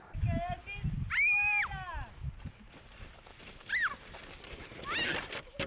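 A high-pitched shriek about one and a half seconds in that rises, holds and falls. Two shorter high yelps follow later, over faint low rumbling from the outdoor sledding scene.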